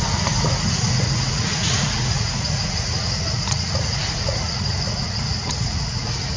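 Continuous high-pitched drone of insects, with a steady low rumble beneath it and a few faint clicks.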